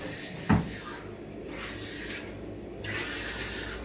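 Water hissing from a dog-grooming tub's hose nozzle held into a wet, curly coat to rinse out conditioner. The hiss drops out briefly twice, and there is a dull thump about half a second in.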